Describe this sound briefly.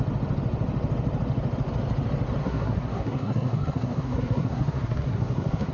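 Motorcycle engines running steadily in city traffic, heard from a camera mounted on one of the bikes.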